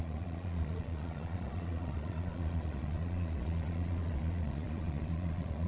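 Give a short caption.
Freight train cars rolling past close by: a steady rumble of steel wheels on rail, heaviest in the low end, as well cars, a boxcar, a tank car and covered hoppers go by.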